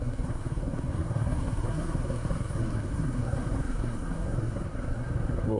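Motorcycle engine running at an even, steady speed while the bike cruises along a road.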